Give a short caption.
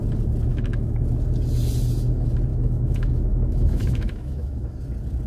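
Truck driving slowly over a bumpy gravel dirt road: a steady low rumble of engine and tyres, with a few light knocks.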